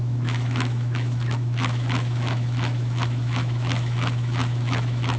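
A bug on a leash (a card with a rubber band stretched across pencil-eraser buffers) whirled around on a string, its rubber band buzzing in faint, regular pulses about three times a second.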